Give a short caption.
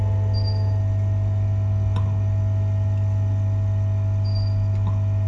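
Steady electrical hum.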